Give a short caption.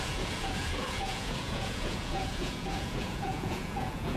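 Saddle-tank steam locomotive hissing steam beside the platform.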